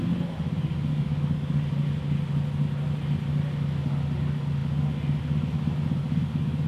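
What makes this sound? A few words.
car engine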